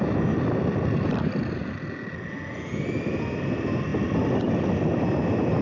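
Onboard sound of a small electric RC car driving fast over concrete: a rough rolling rattle of the tyres and chassis under a faint electric motor whine. The level dips briefly, then the whine rises in pitch about two and a half seconds in as the car speeds up again.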